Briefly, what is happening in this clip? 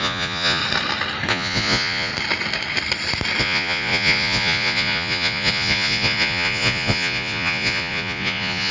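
Stick (shielded metal) arc welding on steel plate: the electrode's arc crackles and sputters steadily with many small pops.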